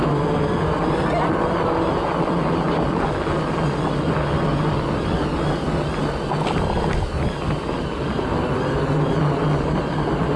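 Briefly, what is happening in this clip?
Steady wind and road noise from riding an e-bike.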